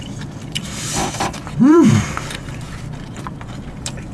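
A person eating gives a short 'mmm' hum about two seconds in, its pitch rising then falling, amid faint clicks of chewing and chopsticks.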